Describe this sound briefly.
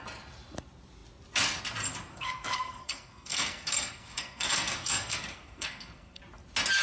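Wire dog crate rattling and clicking in irregular bursts as a golden retriever paws at its bars and door from inside.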